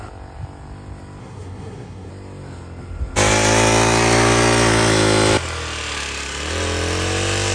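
Backpack brush cutter's small engine running steadily at speed: faint at first, loud for about two seconds from roughly three and a half seconds in, then quieter again.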